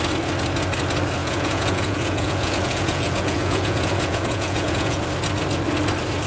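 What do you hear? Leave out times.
A large engine running steadily with an even low drone over a constant hiss.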